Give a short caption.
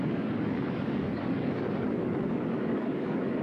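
Steady, loud rushing roar of tornado wind, an even rumble without pitch, like a passing freight train.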